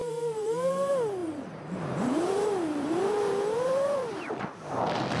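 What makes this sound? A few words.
drone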